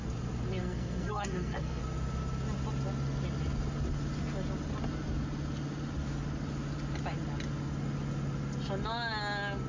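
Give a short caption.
Car engine and road noise heard from inside the cabin while driving.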